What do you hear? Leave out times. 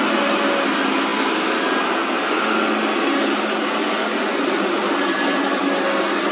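Kobelco SK200 hydraulic excavator's diesel engine working steadily under load while it digs wet mud.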